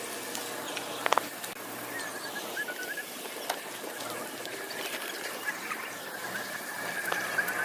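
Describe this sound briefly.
Outdoor ambience with small birds chirping in short, repeated high notes.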